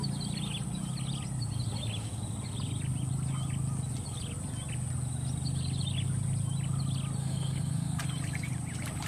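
Small birds chirping repeatedly over a steady high hiss, then a single sharp click and, near the end, a burst of splashing as a hooked snakehead thrashes at the water's surface and is pulled out.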